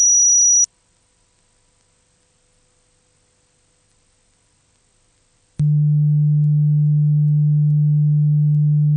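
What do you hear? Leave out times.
Broadcast line-up test tones played over colour bars.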